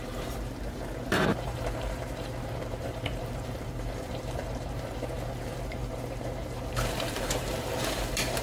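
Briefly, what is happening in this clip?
Kitchen food-prep sounds over a steady low hum and hiss. A few sharp knocks come through, one of them a knife meeting a wooden cutting board as tofu is sliced.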